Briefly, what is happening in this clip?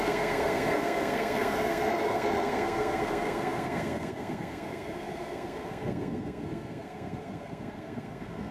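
Southern Shorthaul Railroad T class diesel locomotive passing close by, its engine running with a steady drone.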